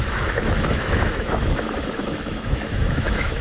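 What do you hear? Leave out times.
Wind buffeting the microphone over the rumble and scattered knocks of a mountain bike riding rough singletrack.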